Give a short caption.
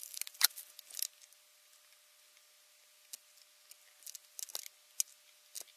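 Hands fitting graphics cards into a wooden mining-rig frame: irregular flurries of clicks, taps and rustling, with quiet gaps between them.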